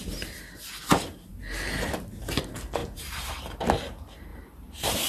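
Sheets of metallic-embossed designer paper being handled and turned: soft rustling with scattered light taps, and a louder sliding rustle of paper near the end.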